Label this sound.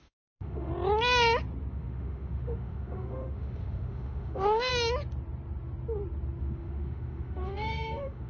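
cat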